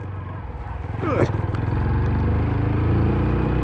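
TVS Apache RTR single-cylinder motorcycle engine running at low speed on a rough road, then pulling harder, its note growing louder from about a second in.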